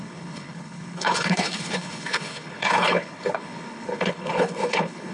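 Stiff carbon-fibre frame pieces clattering and knocking against each other and a plastic kitchen scale as they are set down and shifted, a string of sharp knocks with the loudest about halfway through.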